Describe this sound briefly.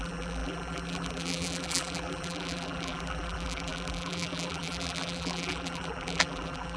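Food sizzling steadily in a pan over a lit gas burner.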